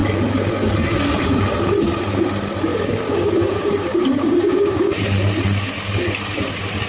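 Pot of peas cooking with onion, oil and stock, bubbling with an irregular watery gurgle over a steady low hum.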